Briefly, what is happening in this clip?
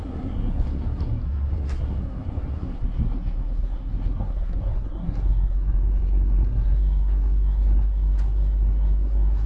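Route bus heard from inside the passenger cabin while moving: a steady heavy low rumble of engine and road noise. A drive whine slowly rises and falls in pitch as the bus speeds up and slows.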